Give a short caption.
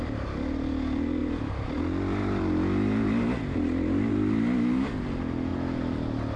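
Four-stroke dirt bike engine on a trail ride, revving up and easing off over and over.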